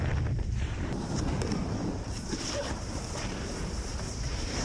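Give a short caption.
Wind rumbling on a moving camera's microphone, mixed with snowboards sliding and scraping over snow.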